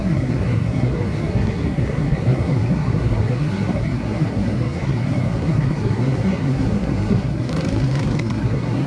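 Boeing 757-200 engines at takeoff power heard inside the cabin over the wing, a steady low rush with a faint whine running through it, as the airliner accelerates down the runway. A few brief rattles come in late on.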